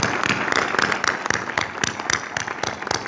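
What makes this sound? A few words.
applause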